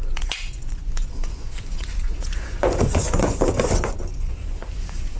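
Knife pushed into its cast-metal sheath, seating with one sharp click under half a second in. About two and a half seconds in comes a stretch of rustling and light metal clinks as the sheathed knife and its leather straps are handled and set down.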